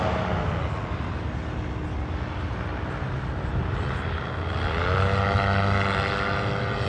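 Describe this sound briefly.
Paramotor engine and propeller running in flight overhead. The pitch and loudness rise and fall several times.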